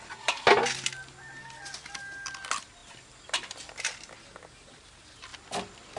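Scattered sharp clicks and taps of a small knife blade cracking water snail shells against a stone slab. A chicken calls for about two seconds, starting about half a second in.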